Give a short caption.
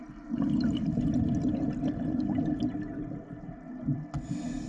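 Scuba regulator breathing underwater.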